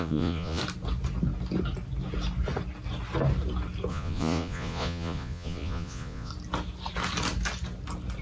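Hard-shell tacos being bitten and chewed: quiet crunching and chewing, with two louder crunches about a second apart some three seconds in.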